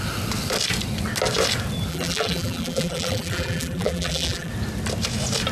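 A wooden stick scraping ash, coals and gravel away from the base of a tin buried in a fire pit: a few separate gritty scrapes over a low steady rumble.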